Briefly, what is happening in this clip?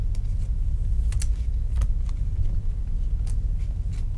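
Trading cards being handled and shuffled: a scatter of small clicks and card-on-card snaps.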